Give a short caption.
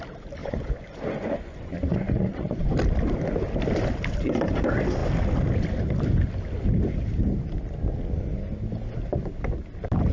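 Kayak being paddled: the paddle blades dip and splash in the water stroke after stroke, with wind rumbling on the microphone.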